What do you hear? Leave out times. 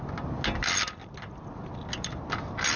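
Socket ratchet wrench clicking in several short bursts as a bolt is tightened to fasten a microinverter to a roof-mount rail.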